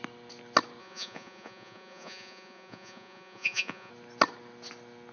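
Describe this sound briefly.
Tennis groundstrokes.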